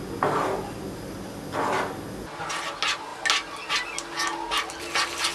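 Wooden spatula stirring thick semolina and water simmering in a non-stick kadai, scraping against the pan. From about two and a half seconds in come irregular sharp clicks and taps, a few a second.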